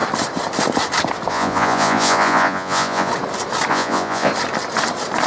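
Hand saw rasping back and forth through vine tangled around a stag's antlers, mixed with irregular rustling and clattering among the branches and loose rocks.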